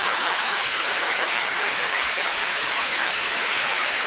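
Studio audience applauding, a loud steady wash of clapping.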